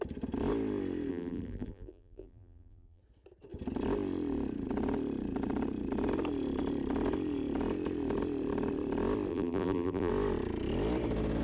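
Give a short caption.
Voskhod 3M-01 motorcycle's small two-stroke single-cylinder engine running loud, its pitch rising and falling as it is ridden hard through deep mud.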